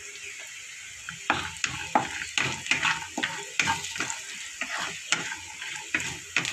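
Wooden spatula stirring turmeric into onions, peanuts and dal frying in oil in a kadhai, scraping against the pan about three times a second over a steady sizzle. The scraping starts about a second in.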